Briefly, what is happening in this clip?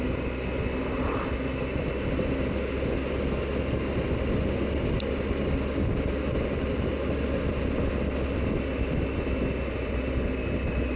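Triumph Explorer motorcycle's three-cylinder engine running at road speed under heavy, steady wind rush on the microphone, with a faint whine that drifts slowly up and down in pitch.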